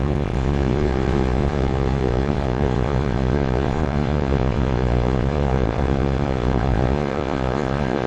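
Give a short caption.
Train running through a station.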